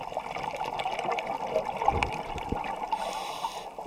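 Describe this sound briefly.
Underwater reef ambience: a steady rushing hiss with fine crackling, broken by several short louder bursts of hiss.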